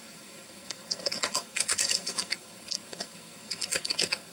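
Typing on a computer keyboard: quick runs of key clicks in two bursts as a short phrase is typed, after a single sharp click right at the start.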